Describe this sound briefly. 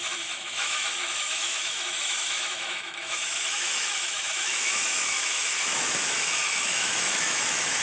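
Electric drill boring a concealed-hinge cup hole into plywood: a steady motor whine with rough cutting noise as the bit is rocked side to side so it bites.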